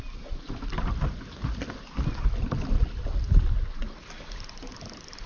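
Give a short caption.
Spinning rod and reel being cast and fished from a boat.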